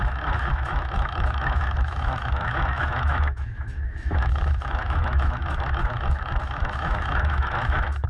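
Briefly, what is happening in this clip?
Charter boat's engine running with a steady low rumble under a rushing hiss of wind and water.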